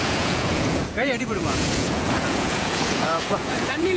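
Shallow surf washing in foam over the sand at the water's edge, a steady rushing wash, with wind buffeting the microphone.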